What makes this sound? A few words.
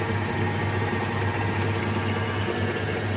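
lathe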